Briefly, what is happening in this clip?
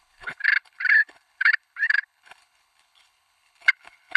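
Turkey yelping.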